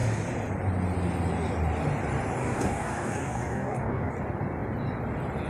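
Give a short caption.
Steady street traffic noise.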